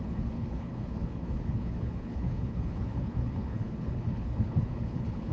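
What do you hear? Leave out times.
Car driving on city streets.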